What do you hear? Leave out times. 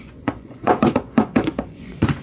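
Handling noise: irregular clicks and knocks of plastic dolls being moved and bumped by hand.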